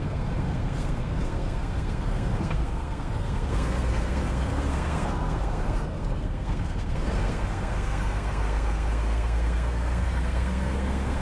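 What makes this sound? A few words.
truck engine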